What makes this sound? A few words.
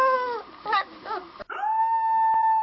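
puppy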